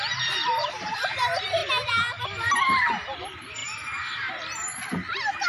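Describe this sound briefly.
Several young girls chattering and calling out over one another as they play together, their high voices overlapping throughout.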